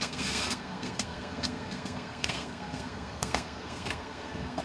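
Aluminium foil baking tins being set down one after another on a metal baking tray, giving a few light clicks and a short foil crinkle, over a steady background hum.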